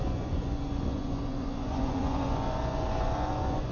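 Yamaha R15M's 155 cc single-cylinder engine running at a steady cruising speed of about 80 km/h. Its note holds steady and its higher tones drop away near the end, over heavy wind rush on the microphone.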